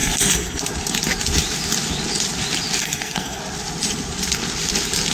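Dry twigs and woodland debris crackling and snapping, a scatter of sharp irregular cracks, loudest and most frequent in the first half second, with another sharp snap a little past the middle.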